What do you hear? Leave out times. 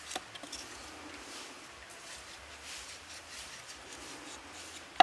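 A chef's knife shaving thin slices off a raw carrot held in the hand, making soft scraping cuts.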